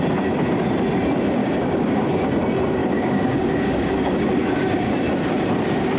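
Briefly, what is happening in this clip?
Freight train gondola cars rolling past close by: a loud, steady run of steel wheels on the rails that does not let up.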